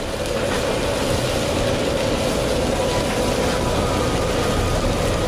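Steady roar of a gas wok burner, with oysters in their liquid bubbling and sizzling in the wok.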